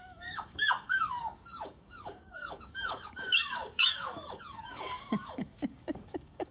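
Puppies whining and yelping in quick succession, many short high calls sliding down in pitch, some overlapping, as they jostle for room in a crowded tub. Near the end the calls thin out to brief, sharp yips.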